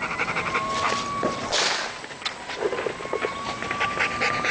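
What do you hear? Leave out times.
A dog panting fast and hard close by. Five sharp cracks are scattered through it.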